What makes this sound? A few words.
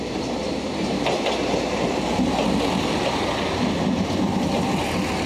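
electric train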